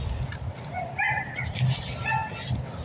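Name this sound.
dog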